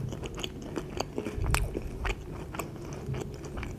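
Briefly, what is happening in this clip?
A person chewing food with the mouth closed, close to the microphone: a run of small, irregular clicks and crunches.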